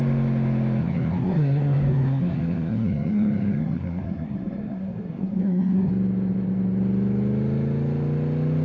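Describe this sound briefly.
Yamaha MT-10's crossplane inline-four engine under way. Its note falls as the bike slows.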